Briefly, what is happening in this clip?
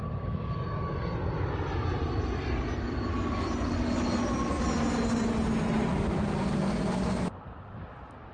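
Gulfstream IV's twin Rolls-Royce Tay turbofans on landing approach, a jet whine with a rushing noise that grows steadily louder as the aircraft comes in low overhead.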